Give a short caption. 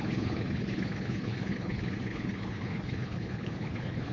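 Pro mod drag cars' big V8 engines, one with an exposed supercharger, idling with a heavy, lumpy sound as they roll slowly past.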